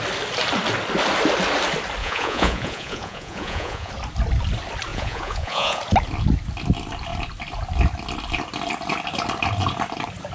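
Pool water splashing and lapping as a swimmer does breaststroke, with one sharp knock about six seconds in.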